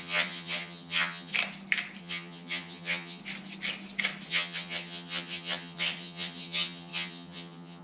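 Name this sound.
spice grinder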